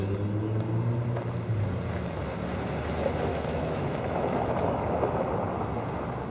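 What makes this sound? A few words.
engine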